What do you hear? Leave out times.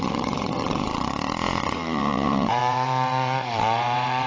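Stihl chainsaw ripping lengthwise through a large coconut palm log, the engine held at high revs.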